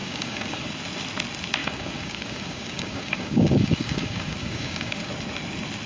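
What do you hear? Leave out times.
A New Holland T175 tractor groomer burning: a steady hiss and crackle of flames with scattered sharp pops.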